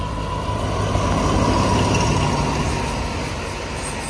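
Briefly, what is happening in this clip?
Diesel-hauled passenger train approaching and passing close by.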